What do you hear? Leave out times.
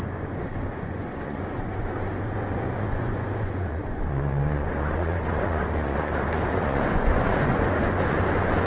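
Daihatsu Feroza 4x4 driving along a dirt and gravel track: a steady low engine hum over the rough noise of tyres on the dirt.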